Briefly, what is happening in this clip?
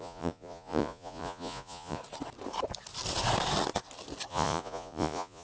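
Biting and chewing powdery freezer frost: dense, irregular crisp crunches and crackles, mouthful after mouthful.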